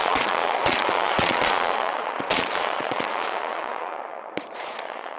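M17 9 mm pistols firing a string of shots in quick, irregular succession on a firing line, overlapping and echoing, the shots thinning out after about four seconds.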